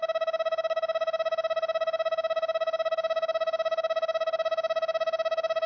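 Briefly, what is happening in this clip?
Platform 1 departure bell at JR Onomichi Station ringing as one steady, rapidly pulsing ring, the signal that the train is about to leave.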